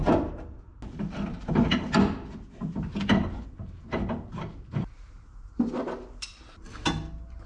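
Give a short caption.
Series of metal knocks and scrapes as a laser-cut steel suspension bracket is pushed into position against the van's chassis rail and a clamp is fitted to hold it.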